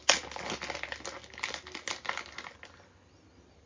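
Small clear plastic zip-top bag crinkling as it is opened and handled. There is a sharp click about a quarter of a second in, and the rustling fades out after about two and a half seconds.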